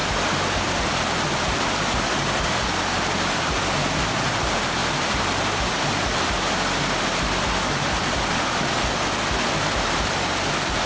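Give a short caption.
Rushing whitewater of a mountain creek running over rocks: a steady, even rush.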